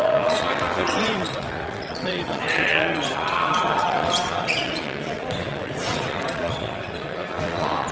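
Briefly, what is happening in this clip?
Indistinct chatter of volleyball players echoing in a large gymnasium, with scattered short thuds such as balls bouncing on the hardwood floor.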